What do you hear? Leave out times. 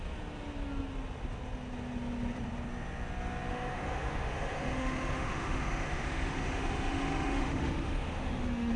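MK Indy kit car's engine heard from the open cockpit on track, the revs climbing under acceleration and falling away under braking.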